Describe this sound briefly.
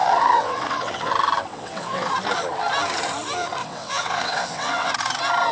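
A large flock of sandhill cranes calling: many overlapping calls without a break.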